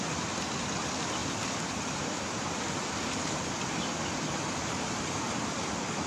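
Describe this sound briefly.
River water rushing steadily over shallow rapids.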